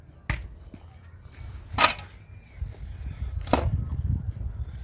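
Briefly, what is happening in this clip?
Pickaxe and shovel digging a trench in stony soil: about six sharp strikes at uneven intervals, over a low rumble.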